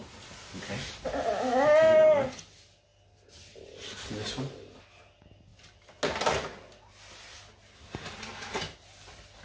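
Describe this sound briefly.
A cardboard shipping box being opened by hand, its flaps pulled open with scraping and knocking.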